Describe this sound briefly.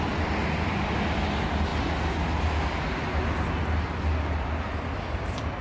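Steady low rumble of outdoor background noise, like traffic or a running vehicle, with a few faint light clicks.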